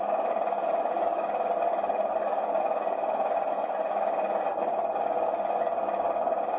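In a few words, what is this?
noise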